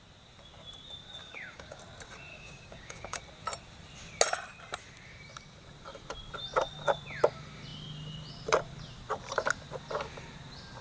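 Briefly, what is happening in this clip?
Scattered small metal clicks and knocks as a large chainsaw's carburetor is worked loose by hand and eased off its intake manifold.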